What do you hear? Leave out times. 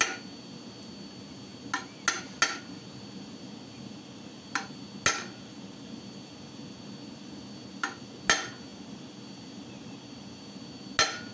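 A hammer striking a hand-held chisel that cuts a groove into a forged steel leaf on a steel anvil plate.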